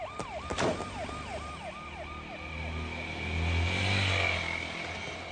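Emergency-vehicle siren on a fast up-and-down sweep, about three cycles a second, fading away as the vehicle drives off. There is a sharp click about half a second in, and a low rumble swells and dies away near the end.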